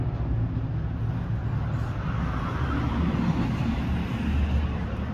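Steady rumble of road traffic.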